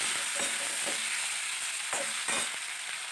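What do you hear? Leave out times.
Boiled potato chunks and tomato pieces frying in mustard oil in a kadai, sizzling steadily.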